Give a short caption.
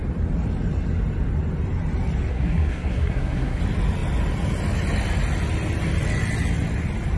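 Wind from the open windows of a moving car buffeting the microphone, over the low rumble of the car on the road.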